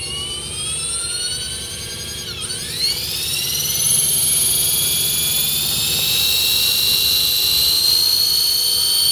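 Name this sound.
RC helicopter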